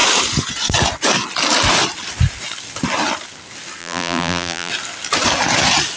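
Dry leaf litter rustling and crunching in repeated bursts as someone moves over the forest floor, with a few sharp snaps of twigs or leaves.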